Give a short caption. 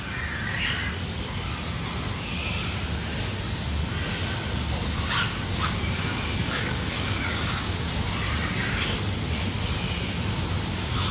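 Scattered short, high-pitched animal chirps and squeaks over a steady low hum.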